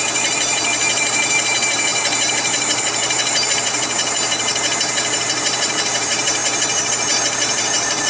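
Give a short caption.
Kearney & Trecker horizontal milling machine running a slitting saw blade through an aluminum water neck: the steady, continuous noise of the spindle drive and the blade cutting.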